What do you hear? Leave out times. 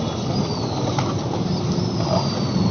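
Street traffic noise.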